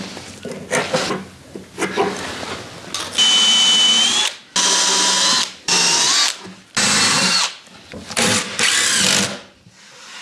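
Cordless drill driving countersunk screws through a plywood top into a 2x4 frame: about six short runs of the motor in the second half, with a whine that drops in pitch as each screw seats, and a few knocks before them.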